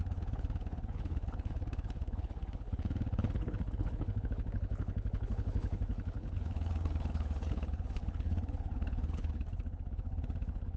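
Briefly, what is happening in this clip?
Yamaha Serow 250 motorcycle's air-cooled single-cylinder four-stroke engine running steadily under way on a gravel forest road, with small changes of throttle.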